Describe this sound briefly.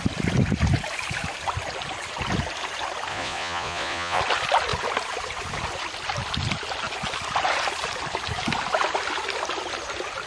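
Water trickling steadily in a small field ditch.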